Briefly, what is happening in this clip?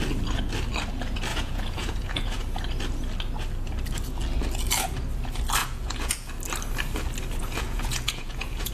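Close-up chewing and biting of sushi, with crunching and many small wet clicks, over a steady low hum.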